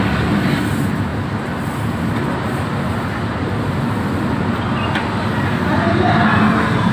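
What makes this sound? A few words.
traffic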